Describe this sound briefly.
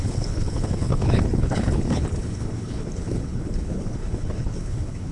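Wind buffeting the microphone aboard a moving towing watercraft, a dense low rush of wind and boat-over-water noise with no clear engine note.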